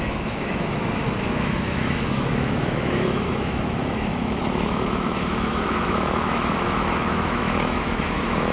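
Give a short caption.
Wind rushing over the microphone of a rider on a road bike at speed: a loud, steady low rumble.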